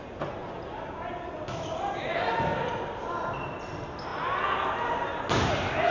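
Indistinct voices echoing in a large indoor sports hall, with a single knock about half a second in. Louder hall noise comes in near the end.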